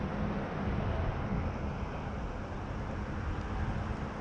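Wind buffeting the microphone: a steady low rumble with hiss over it.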